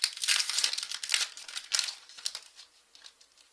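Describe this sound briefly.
Foil trading-card pack crinkled and torn open by hand.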